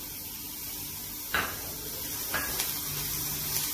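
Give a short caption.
Chopped cabbage and capsicum sizzling in hot oil in a steel wok, a steady hiss, while a metal spoon clinks and scrapes against the pan a few times.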